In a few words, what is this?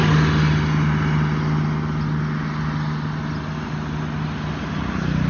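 engine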